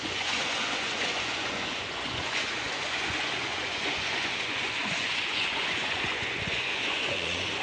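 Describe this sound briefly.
Small sea waves washing against shoreline rocks.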